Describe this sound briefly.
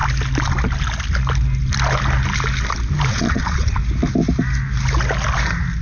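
Water splashing and sloshing as someone works through shallow water catching fish by hand, over a steady low hum.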